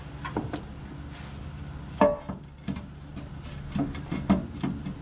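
Scattered knocks and clunks of a floor jack and its block being handled and set under the car's engine, the loudest about two seconds in and a quick run of them near the end, over a steady low hum.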